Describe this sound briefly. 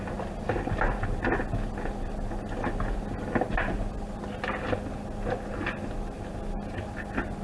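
Pre-cooked frozen crawfish being tipped from a bowl into a stockpot of hot seasoned water: scattered soft plops and clicks as they drop in.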